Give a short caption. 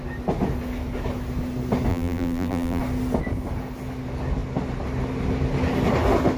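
Shinano Railway 115 series electric train running, heard from inside the KuMoHa 115-1067 motor car with the window open. A steady low traction-motor hum rises slightly in pitch, and the wheels clack over rail joints.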